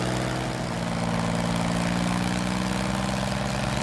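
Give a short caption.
Dornier Do 27's geared Lycoming flat-six engine and propeller running at low revs as the plane taxis on grass.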